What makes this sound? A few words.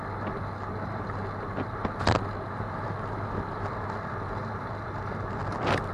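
siren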